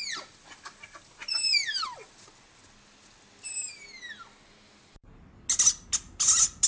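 Malayan tapirs squeaking in high-pitched whistles: a few short rising-and-falling squeaks, then two long whistles that slide down in pitch. Near the end a few short, sharp scratchy noises take over, louder than the whistles.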